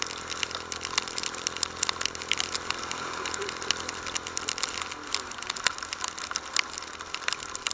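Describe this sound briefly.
Honda CB150 Invicta's single-cylinder engine running under way, its pitch dropping and climbing again a few times as it shifts gears, over a dense crackle of clicks.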